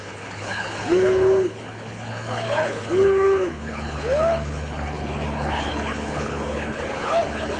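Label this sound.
spectators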